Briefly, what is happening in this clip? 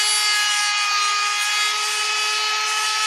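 Compact trim router running at high speed and cutting a curved edge in wood: a steady high motor whine over the hiss of the bit cutting. The pitch sags a little and recovers again and again as the cut loads the motor.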